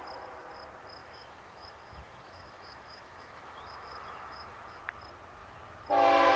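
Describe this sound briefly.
Diesel freight locomotive's multi-chime air horn sounding the grade-crossing signal: long, long, short, long.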